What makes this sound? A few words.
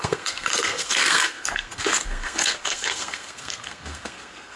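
wrapping paper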